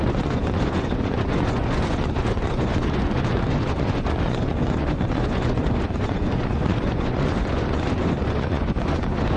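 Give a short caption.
Steady wind rush buffeting the microphone of a Yamaha Ténéré 700 ridden at road speed, with the bike's engine and tyre noise running underneath.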